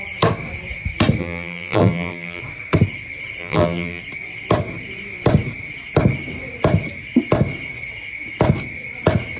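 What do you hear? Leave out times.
Knife chopping pork belly into small pieces on a chopping board.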